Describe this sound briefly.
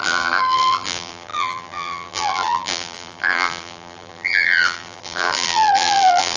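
Papillon puppy whining and yelping over and over in short, wavering, high cries, wanting to be let out of its crate. Sharp clicks and rattles come between the cries as it paws at the wire crate door.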